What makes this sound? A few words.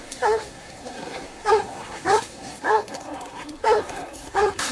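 dog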